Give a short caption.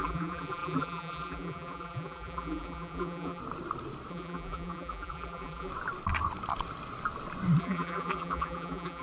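Underwater ambience recorded on a scuba dive over a reef: a steady crackling hiss that swells and fades, with a few sharp knocks.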